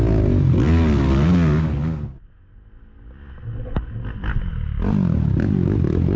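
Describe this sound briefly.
Racing ATV engines revving hard, the pitch rising and falling with throttle and gear changes, as quads ride along a muddy trail. Two separate loud passes.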